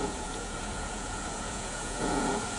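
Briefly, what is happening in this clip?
GWR 1500 class pannier tank steam locomotive No. 1501 approaching with its train, steam hissing steadily.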